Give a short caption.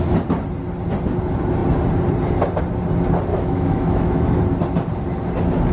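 Tokyu Setagaya Line tram (a 300 series car) running along its track, heard from inside the car: a steady rumble of wheels on rail with the traction motors' whine.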